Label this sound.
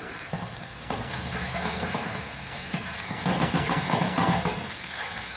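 frying pan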